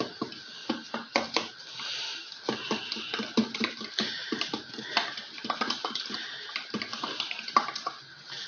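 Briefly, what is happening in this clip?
Plastic bottle of solidified palm oil being shaken and handled, giving a run of irregular knocks and clatters, over a faint steady hiss.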